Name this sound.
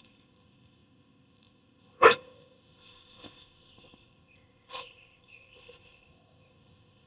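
dog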